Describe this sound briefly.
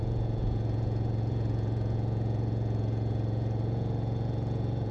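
John Deere walk-behind lawn mower's small engine running steadily.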